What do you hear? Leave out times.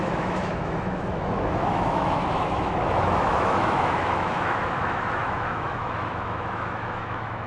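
Interstate highway traffic: vehicles approach and pass one after another, each a swelling and fading rush of tyre noise, starting with a semi truck.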